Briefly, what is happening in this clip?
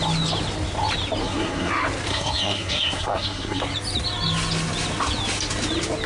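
Chickens clucking in a coop, short separate clucks scattered through, over a dense spread of faint high chirping and a steady low hum.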